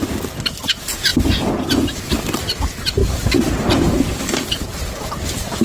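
A flock of chickens clucking and chirping, many short calls overlapping. Two sharp knocks stand out, about one and a half seconds in and near the end.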